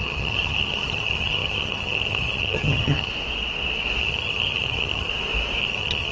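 Chorus of night insects, a steady high-pitched trill, with a few faint soft handling noises from fish being cleaned.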